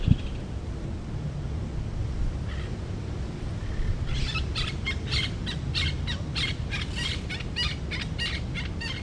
Jardín Botánico, Montevideo, Uruguay - unos papagayos salvajes gritan
wild green parrots screaming
26 March, 16:30